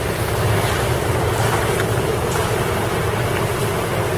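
Steady rushing of a creek in flood after heavy rainfall, with wind noise on the microphone.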